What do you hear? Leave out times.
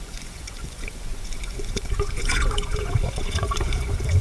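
Underwater sound from a spearfishing dive.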